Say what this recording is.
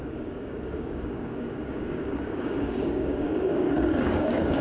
Sound effects > Vehicles
Tram00042540TramPassing
vehicle, city, field-recording, transportation, tram, winter, tramway